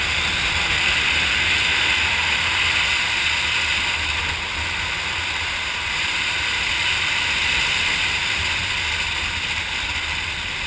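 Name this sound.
wind noise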